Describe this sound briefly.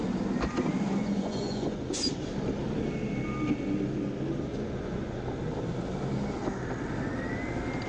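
Diesel engines running steadily.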